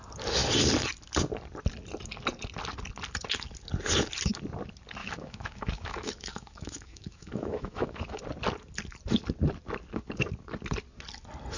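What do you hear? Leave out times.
Close-miked eating of jajangmyeon: wet chewing, smacking and sucking-in of thick noodles coated in sticky black bean sauce, with many short clicks.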